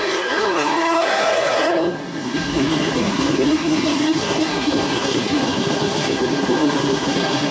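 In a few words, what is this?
freight train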